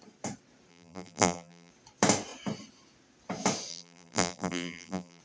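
Copper wires and a plastic wire nut being twisted together by hand in a wall electrical box: a run of short, irregular scrapes and rustles.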